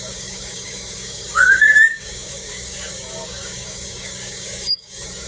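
African grey parrot whistling one short note that rises and then holds, about one and a half seconds in. A brief click comes near the end.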